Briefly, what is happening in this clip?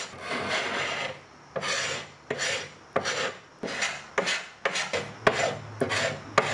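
Hand sanding the old finish off a wooden cabinet frame with 150-grit sandpaper.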